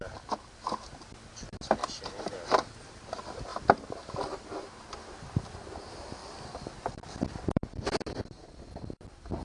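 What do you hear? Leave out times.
Clicks, knocks and rattles of hard plastic parts being handled as the gear-shift lever and its transmission switch with its wiring connector are worked loose from a battery-powered ride-on toy.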